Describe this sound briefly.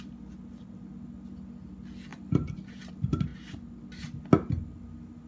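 Knife and spoon clicking, tapping and scraping on a wooden cutting surface and a plastic tub while a ripe melon is cut into wedges and cubes.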